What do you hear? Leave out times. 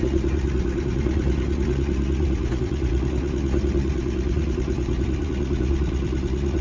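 A sailing boat's engine running steadily at a constant speed, an even hum with a low rumble underneath.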